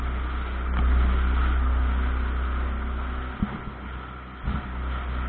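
Pontoon boat's outboard motor running steadily at cruising speed, with two brief knocks about three and four seconds in.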